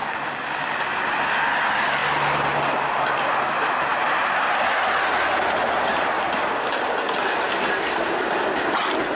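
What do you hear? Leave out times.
Toronto Flexity Outlook streetcar passing on its rails: a steady running noise that builds as it approaches.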